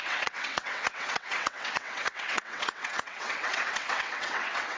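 Applause from a small group of people, with individual hand claps standing out sharply over the steady patter.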